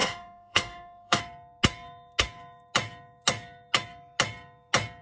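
Hand sledgehammer striking a snapped wheel stud to drive it out of a Nissan 350Z's wheel hub. Steady blows, a little under two a second, each leaving the steel hub ringing with a clear metallic tone.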